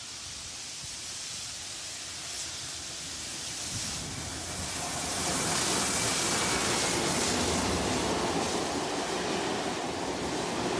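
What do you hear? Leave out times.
NSW 59 class steam locomotive 5917 and its carriages passing at speed.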